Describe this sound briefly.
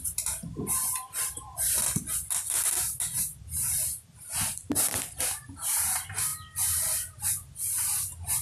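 Plastic wrapping on a cardboard parcel crinkling and tearing in short irregular bursts as it is handled and opened.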